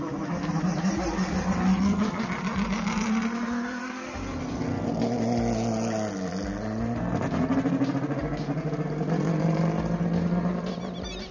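Turismo Carretera Next Gen race car engines revving hard as the cars pull away down the pit lane, the pitch climbing, dipping sharply just past the middle and climbing again.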